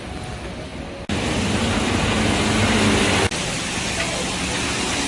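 Traffic on a rain-wet street: a steady hiss of tyres and engines with a low engine hum. It changes abruptly twice as the recording cuts between scenes, and is loudest in the middle stretch.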